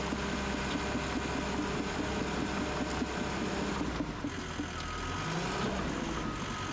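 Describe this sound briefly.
Cat D3 crawler dozer's diesel engine running under load while it pushes brush and logs, heard from the operator's seat.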